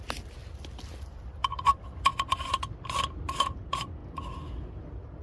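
A quick run of light metallic clinks, each with a short ringing tone, from a titanium mug being handled. The clinks start about one and a half seconds in and stop about two seconds later.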